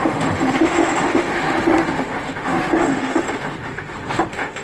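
Building-site work noise: irregular knocks and clatter over a steady background noise.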